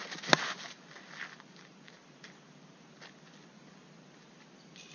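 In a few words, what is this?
softball bat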